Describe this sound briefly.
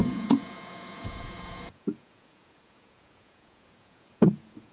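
A miter saw cutting through a maple board.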